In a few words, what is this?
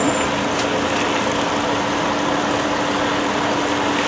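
fire truck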